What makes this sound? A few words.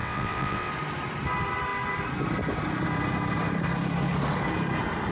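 vehicle parade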